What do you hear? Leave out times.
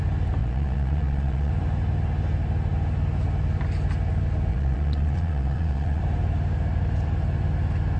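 Truck engine idling, heard inside the cab: a steady low rumble with a fast even pulse. A few faint clicks sound over it.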